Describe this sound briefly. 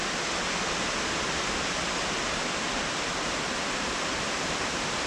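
Mountain cascade running over rocks: a steady, even rush of water.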